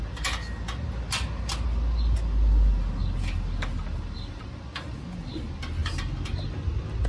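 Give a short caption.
Scattered sharp clicks and knocks as a Bosch PHO 2000 electric hand planer, switched off, and its power cord are handled and set on a wooden board, over a low rumble.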